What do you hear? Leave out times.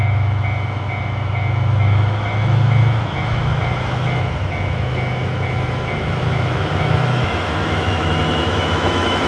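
Diesel locomotive hauling a loaded hopper freight train, approaching slowly with its engine throbbing low and steady.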